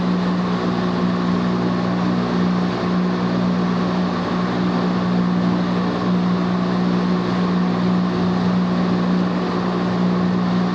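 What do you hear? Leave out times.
Vertical indoor skydiving wind tunnel running: the loud, steady hum of its big fans under the rush of the air column blowing up through the flight chamber.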